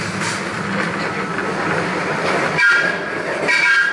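Heritage streetcar running along street tracks, a steady rumble of wheels and motors, with two short high-pitched tones, about three and four seconds in.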